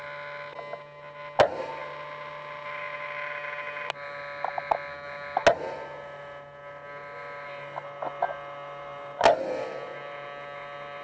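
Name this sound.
airsoft gun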